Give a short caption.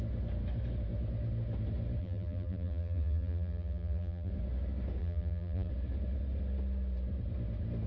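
Side-by-side UTV engine running as it drives along a dirt trail, a steady low drone whose pitch shifts a few times as the throttle changes.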